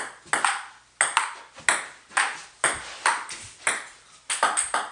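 Ping pong rally: a string of sharp taps as the ball strikes the paddles and the table in turn, often in close pairs, about two to three a second, coming faster near the end.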